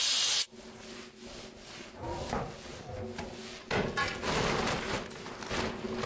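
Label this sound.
angle grinder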